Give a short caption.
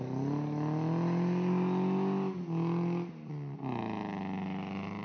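Non-turbo 2-litre Subaru Impreza's flat-four engine, running a bit rich, revving up and down again and again as it is driven hard on snow.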